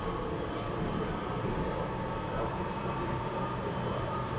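Electric tram running, a steady rumble with several held whining tones from its drive.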